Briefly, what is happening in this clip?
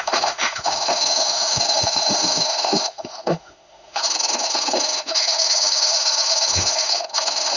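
A sharpening stone on a guided knife-sharpening system is worked rapidly back and forth along the edge of an S35VN steel blade, giving a steady rasp in long runs broken by short pauses.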